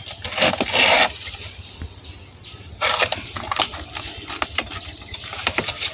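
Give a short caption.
Knife cutting into a banana tree's trunk and its fibrous outer sheath being peeled and torn, in short tearing, scraping bursts.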